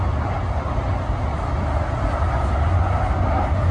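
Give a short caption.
Siemens SD660 light rail car running along the track, heard from inside the car: a steady low rumble of wheels on rail with a hum of the running gear.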